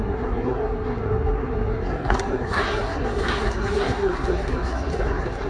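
Steady machinery hum of an indoor ice rink, holding a few constant tones over a low rumble. From about three seconds in, a figure skate's blade scrapes and hisses across the ice for about a second and a half during a sit spin.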